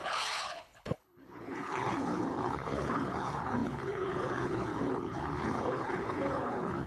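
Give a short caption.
Large wild animals roaring and snarling continuously, a dense, wavering mass of calls.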